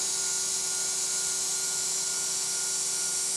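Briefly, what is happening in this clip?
Moore No. 2 jig grinder running, its high-speed grinding spindle giving a steady hiss with a few held tones as the wheel makes a light spark-out pass in a bore.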